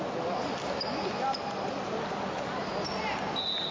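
Youth basketball game in a gym: a ball bouncing on the court, with short high shoe squeaks about a second in and again near the end, over steady background chatter from players and spectators.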